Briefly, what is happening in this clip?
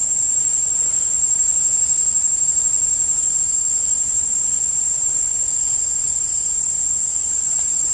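A steady, shrill insect chorus that drones on without a break at one high pitch, with fainter higher overtones.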